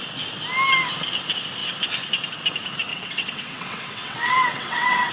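Baby macaque giving short, clear, whistle-like coo calls, each rising and falling: one about half a second in, then three in quick succession near the end. These are an infant's distress calls for its mother.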